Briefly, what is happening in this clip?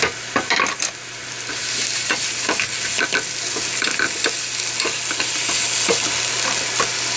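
Sliced onions sizzling in hot cooking oil in a nonstick frying pan, with a wooden spoon knocking and scraping against the pan as they are stirred.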